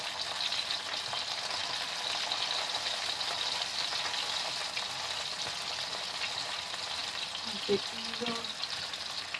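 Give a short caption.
Meat patties sizzling in a nonstick frying pan, with light clicks of a fork as they are turned over.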